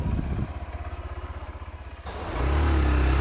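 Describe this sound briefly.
Hero Xpulse 200's single-cylinder engine revving as the dirt bike rides a rough track.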